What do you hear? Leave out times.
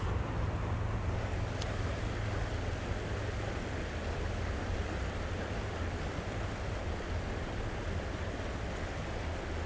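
Steady rushing of a shallow stream running over riffles, with a low rumble underneath.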